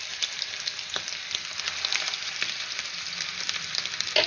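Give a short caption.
Hot oil sizzling and crackling as egg-stuffed minced-meat kofte are laid into a shallow frying pan.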